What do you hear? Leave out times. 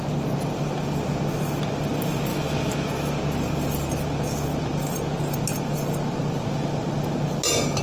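A spoon clinking and scraping against a steel pot and a metal plate as rice is served, in short bursts of clatter.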